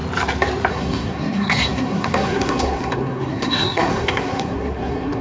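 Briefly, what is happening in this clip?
Steel ladle stirring and scraping mutton and sliced onions around an aluminium pressure cooker, with irregular metal-on-metal clinks over the sizzle of the meat and onions frying on full flame.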